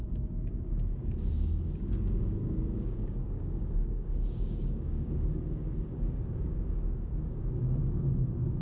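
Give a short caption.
BMW F40 118d's four-cylinder diesel engine with tyre and wind noise from inside the car while driving at speed: a steady low rumble.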